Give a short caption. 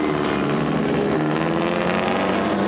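A line of Fiat Uno and Alfa Romeo club race cars driving slowly past one after another, their engines running at low speed with repeated blips of the throttle, the pitch rising and falling as each car pulls away.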